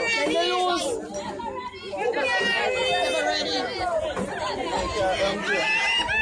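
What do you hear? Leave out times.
People chattering: several voices talking over one another, with no words standing out.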